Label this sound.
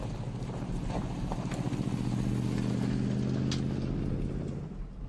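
pickup truck engine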